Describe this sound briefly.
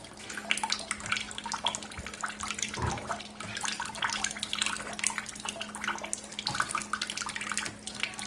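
Thin stream of tap water running into a stainless steel kitchen sink while a pet conure bathes under it, with irregular splashes and flutters as it moves in the water. A steady low hum runs underneath.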